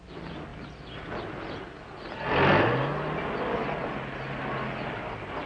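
Moving-van truck engine pulling away: the engine note rises as it gets under way, loudest about two and a half seconds in, then runs on steadily as the truck drives off.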